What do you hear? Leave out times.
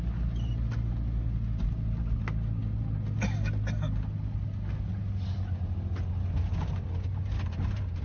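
Car engine running as the car drives slowly, heard from inside the cabin as a steady low hum.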